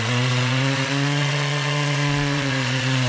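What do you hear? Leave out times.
Stihl MS 661 two-stroke chainsaw on an Alaskan chainsaw mill ripping lengthwise through a log, held at high revs, its pitch sagging and recovering again and again as it bogs under the load of the cut.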